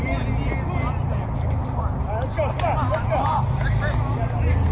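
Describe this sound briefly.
A baseball bat strikes a pitched ball with a single sharp crack. Shouts from players and onlookers follow over a steady low rumble.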